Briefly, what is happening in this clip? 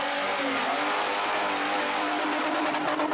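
Off-road 4x4 engine revving hard, its pitch rising and falling several times.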